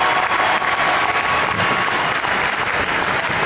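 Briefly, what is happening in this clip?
Large audience applauding, dense and steady clapping throughout.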